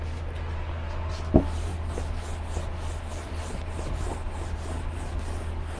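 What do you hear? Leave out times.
A felt whiteboard duster wiping marker writing off a whiteboard.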